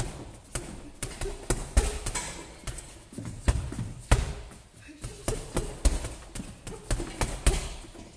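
A gloved fighter's strikes landing on a hanging heavy punching bag: a rapid, uneven series of sharp thuds, often in quick combinations of two or three, thinning out shortly before the end.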